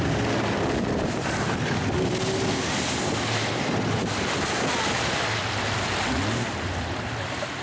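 Motorboat running on a fast river: engine hum under the rush of water against the hull, with wind buffeting the microphone.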